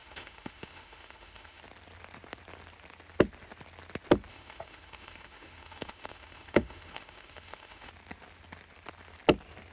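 Small axe splitting wood on a chopping block: four sharp chops, a pair about a second apart in the first half and two more spaced out later, the last near the end. Steady rain patters on the tarp overhead throughout.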